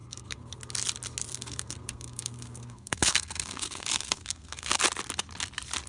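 Foil wrapper of a Score football card pack crinkling and tearing as it is ripped open by hand, with sharper crackles about three and four and a half seconds in.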